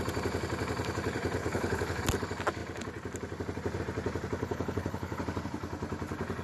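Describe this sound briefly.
Yamaha BW200ES big-wheel motorcycle's single-cylinder four-stroke engine idling steadily.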